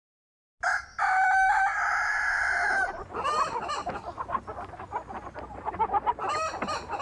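Rooster crowing about half a second in, followed by chickens clucking. Near the end a single short tone rises and falls.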